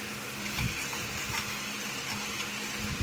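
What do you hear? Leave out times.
Hand-cranked plastic pencil sharpener being turned, its blade shaving the pencil with a steady grinding and a few faint clicks.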